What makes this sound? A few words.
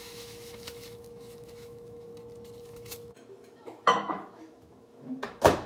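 microwave oven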